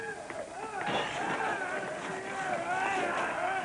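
Several men's voices shouting over one another in a physical struggle, with no clear words, all through the few seconds.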